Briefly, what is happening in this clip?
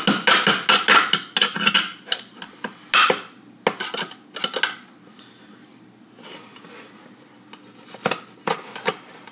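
A kitchen knife stabbed again and again into the metal lid of a tin can to punch it open.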